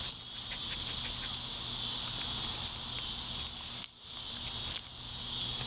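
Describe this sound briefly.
Steady, high-pitched chorus of insects such as crickets, running unbroken throughout.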